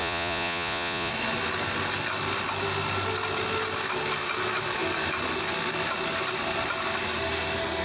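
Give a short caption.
Countertop blender (not a high-speed model) running, grinding almonds and cashews with a little water, with many small clicks of hard nut pieces hitting the jar.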